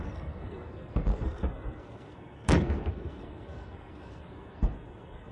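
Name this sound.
artillery fire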